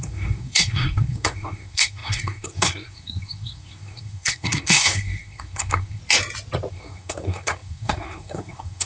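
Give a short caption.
Scattered light clicks and taps of small screws, a screwdriver and a plastic parts bowl being handled on a work mat while a tablet is taken apart.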